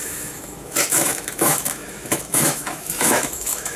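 Cardboard box and its packaging being handled while it is opened: several short scraping, rustling noises with brief pauses between them.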